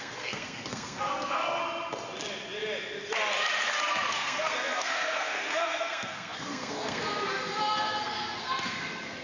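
Live gym audio of a youth basketball game: a basketball bouncing on the hardwood floor amid the indistinct calls and chatter of players and spectators, echoing in a large hall.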